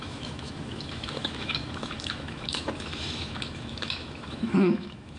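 People chewing mouthfuls of roast duck, with many small wet mouth clicks and smacks. A short hummed 'mm' from a voice about four and a half seconds in.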